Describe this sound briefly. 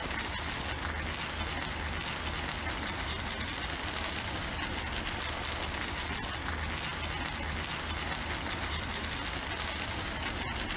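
Dakgalbi, spicy chicken and vegetables in sauce, sizzling and bubbling on a griddle pan with a steady hiss.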